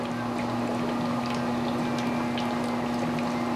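Oxyhydrogen (HHO) torch flame burning steadily as it cuts an aluminum drink can: an even hiss with a constant low tone underneath, scattered faint crackles, and bubbling from the water bubbler that feeds the gas.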